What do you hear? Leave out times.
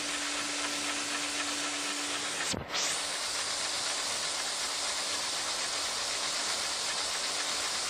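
A single-cylinder Lego vacuum engine running on suction.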